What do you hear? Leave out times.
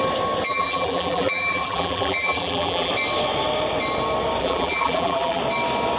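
NYS&W diesel freight train rolling past at low speed in street running.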